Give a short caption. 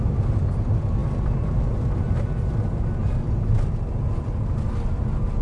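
Cabin noise of an Airbus A350-900 taxiing after landing: a steady, loud low rumble from the idling engines and the wheels rolling on the taxiway.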